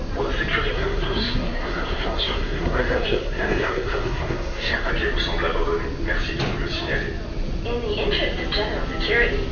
ticket passage with pneumatic doors at the exit of the subway station - people passing by - an safety anouncement
international city scapes - social ambiences and topographic field recordings
Paris, France